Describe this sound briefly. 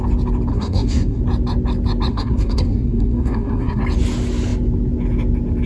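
Soft-core Faber-Castell Black Edition coloured pencil rubbing over paper in short, repeated strokes, faint and squeaky; the squeak is taken to come from the paper.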